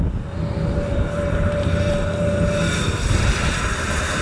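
1957 Chevrolet Nomad's V8 engine running steadily as the car drives slowly toward the microphone, a low rumble, with tyre and road noise growing louder from about a second in.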